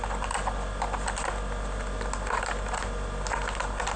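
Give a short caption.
Small clicks and taps of hands handling an inPods 12 earbud box, its plastic insert, charging case and earbuds.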